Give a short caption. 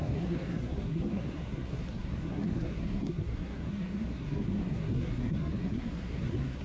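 Steady rain falling.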